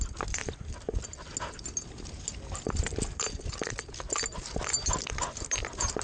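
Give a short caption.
A dog heard from a camera strapped to its own chest: rapid breathing with its mouth open, and a quick, uneven patter of paws and knocks as it moves over a dirt trail, briefly easing off a few times.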